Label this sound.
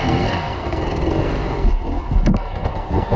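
dirt bike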